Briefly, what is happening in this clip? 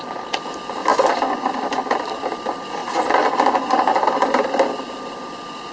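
A plastic ball rolling and rattling around the track of a circular ball-track cat toy as a cat bats it.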